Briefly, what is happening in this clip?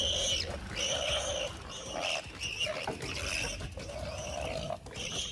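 Warthog squealing in distress while held by a leopard.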